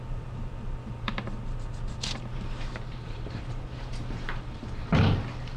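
A single dull thump about five seconds in, over a steady low hum, with a few faint light clicks earlier.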